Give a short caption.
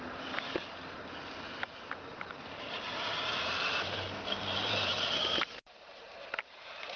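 Battery-powered ride-on toy fire engine driving over paving stones: its electric motor running and plastic wheels rattling over the joints.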